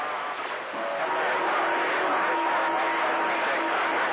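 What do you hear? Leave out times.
CB radio receiving skip on channel 28: weak, hard-to-follow voices of distant stations fading in and out under steady static hiss.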